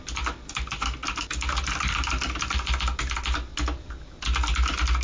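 Typing on a computer keyboard: a fast, uneven run of keystroke clicks, with a short pause about four seconds in before the typing resumes.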